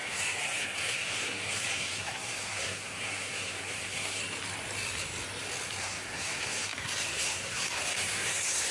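Miniature model steam locomotive running along its track, its drive mechanism whirring steadily, with scattered small clicks.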